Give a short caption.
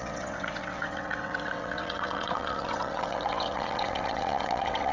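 Saeco GranBaristo espresso machine brewing.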